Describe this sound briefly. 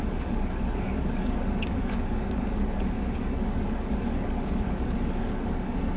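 Steady low hum inside a car's cabin, with faint chewing sounds of a man eating a fried chicken sandwich.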